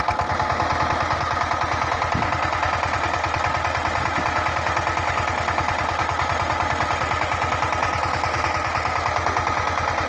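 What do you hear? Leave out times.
Single-cylinder diesel engine of a walk-behind power tiller starting.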